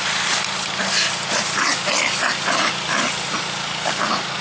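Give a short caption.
A Mudi and her puppies play-wrestling on grass.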